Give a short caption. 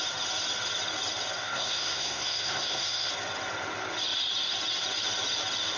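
Metal lathe turning a brass bar while a parting-off tool with a 2 mm carbide insert cuts a groove into it: the machine's steady running with a high, ringing cutting tone.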